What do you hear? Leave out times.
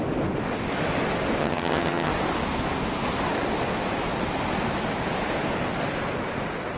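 Steady rush of wind noise from the airflow over an action camera mounted on the nose of a Breta Models Starlite slope-soaring glider in flight. It swells and eases gently as the glider manoeuvres. There is no motor sound.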